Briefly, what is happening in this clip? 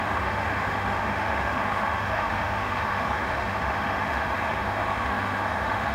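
Aquarium pump or filter running, a steady mechanical hum with a low tone and an even whir above it that does not change.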